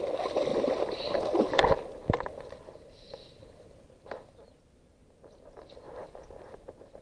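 Water splashing as a pike takes a fly at the surface, in a burst of about two seconds with a couple of sharp knocks near its end, then a single knock and a quieter stretch.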